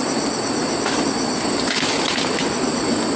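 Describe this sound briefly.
Insects chirring steadily in two high, even tones, with a few sharp snaps and cracks.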